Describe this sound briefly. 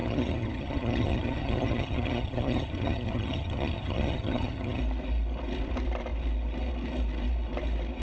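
Ride noise from a handlebar-mounted action camera on a moving bicycle: a steady, heavy wind rumble with constant small rattles and clicks from the mount over the road surface, and motor traffic underneath.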